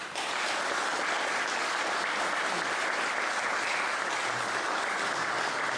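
Audience applauding: a dense, steady round of clapping from many people that starts a moment in and holds at an even level.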